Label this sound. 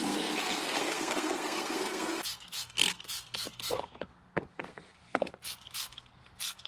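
hose nozzle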